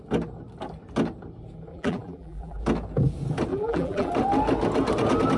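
Brother PE800 embroidery machine starting a stitch-out: a few separate clicks and knocks, then from about halfway a motor whine that rises in pitch as the needle speeds up into a fast, even stitching rhythm.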